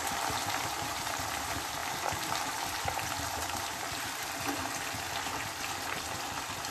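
Potatoes and fresh peas frying in hot oil in a kadhai: a steady sizzle with a few faint clicks.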